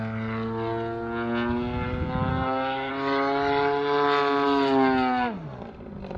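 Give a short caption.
Extreme Flight Extra radio-controlled aerobatic plane flying overhead.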